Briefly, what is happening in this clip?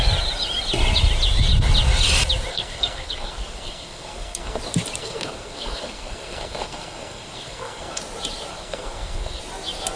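Handling noise from hands working inside an RC boat hull.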